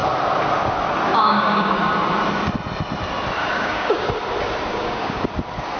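A voice singing held notes in a reverberant church for about the first second and a half, then a low mix of voices and movement with several dull knocks and thumps.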